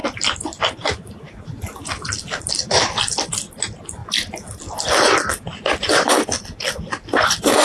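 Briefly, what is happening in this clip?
Close-miked eating sounds: chewing of rice and fried roselle leaves with bamboo shoots, with many small crisp crunches.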